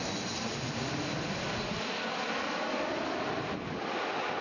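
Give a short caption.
Airbus A321-200 jet airliner on final approach with gear down, passing low overhead.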